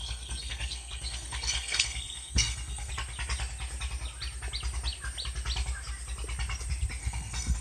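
Small birds chirping, short high calls repeating two or three times a second over a low rumble, with a single sharp knock about two and a half seconds in.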